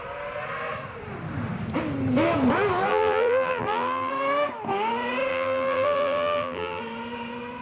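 Rally car engine revving hard, its pitch climbing and dipping sharply several times, then dropping to a lower, steadier note near the end.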